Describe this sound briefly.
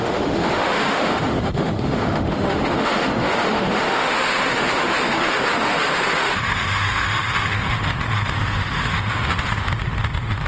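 Freefall wind rushing over a skydiver's helmet-camera microphone.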